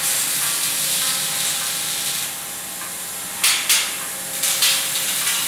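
Steady hiss at a motorcycle-frame welding jig that fades about two and a half seconds in, followed by four sharp metal clanks as parts are handled in the jig.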